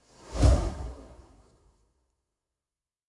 Magic Whoosh ( Air, Fire, Earth )
fireball, flyby, game-sound, magic, magical, magician, rpg, spell, swoosh, whoosh, wizard